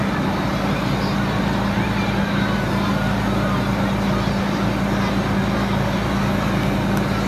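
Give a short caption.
Steady, unchanging drone of a fire engine's motor and pump running to supply a charged hose line, with the hiss of the water stream spraying.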